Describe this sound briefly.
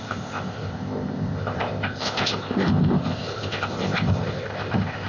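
Diesel engines of a Hitachi excavator and dump trucks running steadily, with several bursts of clattering and knocking as buckets of soil and rock are dropped into a steel dump-truck bed.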